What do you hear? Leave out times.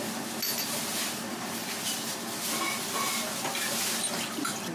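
Dishes and utensils clinking and knocking now and then at a sushi counter.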